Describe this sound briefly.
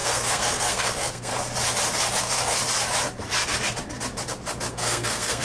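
Sandpaper rubbed back and forth by hand across a stretched canvas.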